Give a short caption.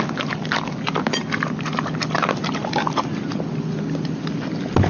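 A Doberman chewing and crunching a whole raw Cornish hen, with irregular sharp cracks as she bites through the bones amid wet chewing.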